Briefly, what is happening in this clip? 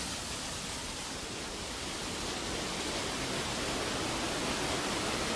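Waterfall cascading over rock ledges, a steady loud rush of white water.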